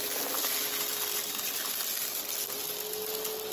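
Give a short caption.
Bissell brushroll vacuum cleaner running steadily on a rug, its sound swelling and fading with each push-and-pull stroke.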